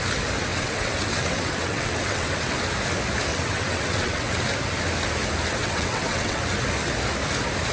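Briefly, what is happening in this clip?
Water fountain splashing steadily, an even rush of falling water, with a faint low rumble underneath.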